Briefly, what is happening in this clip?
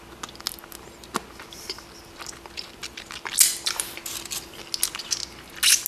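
Close-miked mouth sounds of a person eating fried chicken: chewing, smacking and licking the fingers, with scattered crisp clicks.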